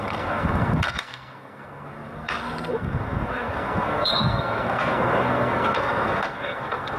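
Inline hockey play: steady rolling of inline skate wheels on the rink floor, broken by several sharp clacks of sticks and puck, the loudest about a second in and again near the end. A short high squeak comes near the middle.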